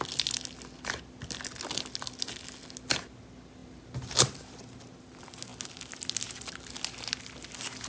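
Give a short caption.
Crunchy butter slushie slime full of tiny beads being squished, pressed and stretched by hand.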